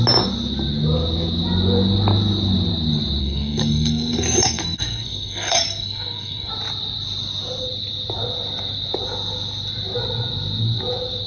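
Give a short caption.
Steel Panhard rod parts handled on a concrete floor: a few light knocks.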